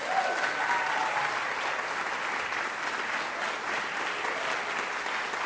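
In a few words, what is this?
applause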